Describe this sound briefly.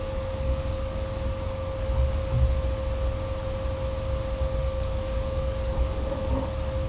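A steady, unwavering hum at one pitch, over a low rumble.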